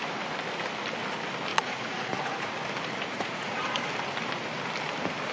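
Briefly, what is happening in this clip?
Steady rain falling on foliage and ground, an even hiss with occasional sharp ticks from single drops.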